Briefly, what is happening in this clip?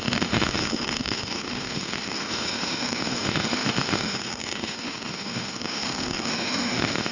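MIG welding arc crackling and sizzling steadily as a robot-held torch runs a vertical seam on a steel box section, throwing spatter.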